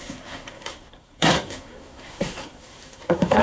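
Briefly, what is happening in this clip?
Wooden mallet striking a wooden block to knock the glued hive-box pieces down into each other.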